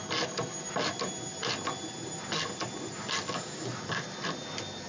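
Irregular metallic clicks and ticks, a couple a second, as a self-tapping threaded insert on a bolt is turned by hand into a drilled hole in a soft aluminium brake plate; the insert is still struggling to bite and start its thread.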